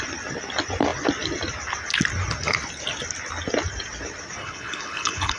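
Close-miked chewing and biting of sauce-coated fried food: wet mouth sounds with a few sharp clicks. A steady hiss of rain runs underneath.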